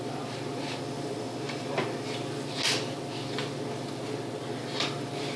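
A few scattered sharp taps and clacks, one much louder about two and a half seconds in, from a toddler shuffling across a tile floor in oversized adult slippers, over a steady low hum.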